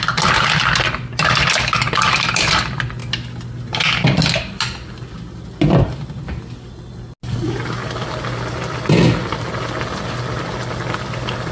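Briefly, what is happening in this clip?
Mussels steaming and sizzling in a hot pan while a wooden spatula stirs them.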